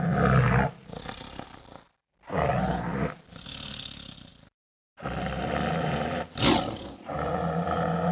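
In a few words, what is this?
tiger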